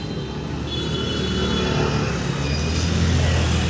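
Street traffic: motorcycle and small-truck engines running close by, with a steady low engine hum that gets louder about a second in.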